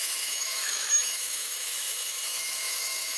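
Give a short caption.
Electric belt sander running steadily, its abrasive belt wrapped around a chrome-plated tubular front axle, grinding off chrome and rust to clean up a cracked weld.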